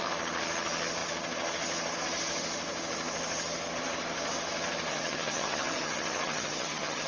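A light helicopter running on the ground with its rotor turning: a steady engine whine and rotor rush that holds at an even level throughout.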